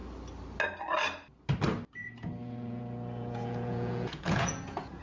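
Microwave oven door clacking shut and a keypad beep, then the microwave running with a steady hum for about two seconds. Another clack of the door comes near the end.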